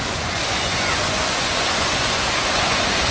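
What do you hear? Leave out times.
Ocean surf washing onto a sandy beach: a steady rush of waves that fades in and grows louder.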